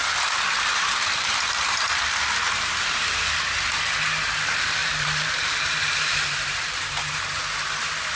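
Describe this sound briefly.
Many Plarail battery-powered toy trains running together on plastic track: a steady rattle of small motors and wheels on the rails, with scattered clicks.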